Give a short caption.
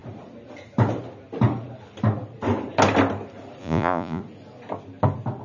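Table football (foosball) in play: an irregular run of hard knocks and clacks as the ball is struck by the figures and the rods are shoved and spun.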